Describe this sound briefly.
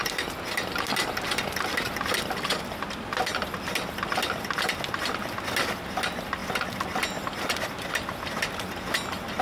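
A single knock on the aluminium table as a Coleman single-burner liquid-fuel camp stove is set down.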